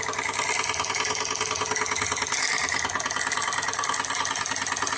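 Bowman M140 twin-cylinder live steam engine running steadily, its exhaust beating in a rapid, even rhythm.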